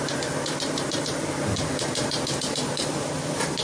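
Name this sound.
keyboard switch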